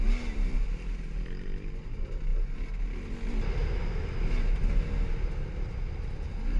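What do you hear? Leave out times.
Dirt bike engine on a helmet-mounted camera, revving up and down constantly as the rider works the throttle over a rough trail, with rattling from the bike.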